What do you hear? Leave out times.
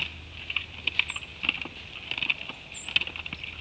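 White-tailed bucks eating feed from a trough, giving faint, irregular crunching and clicking, over a steady high hiss. A few short, high bird chirps come through now and then.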